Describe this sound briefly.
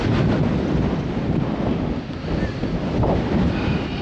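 Strong, gusty wind buffeting the microphone: a loud rush that surges and drops with each gust.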